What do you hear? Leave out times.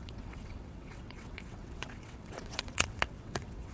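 A prairie dog biting and chewing into the green husk of a whole ear of fresh corn: irregular sharp crunching clicks that come in clusters, with quieter pauses between.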